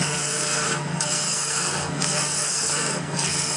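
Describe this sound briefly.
Wood lathe running with a steady hum while a gouge cuts into a spinning zelkova bowl blank: a hissing scrape that comes and goes in short passes, with a few light clicks in between.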